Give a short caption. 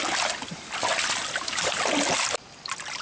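Hands splashing and scooping in shallow muddy water, irregular splashes and trickles.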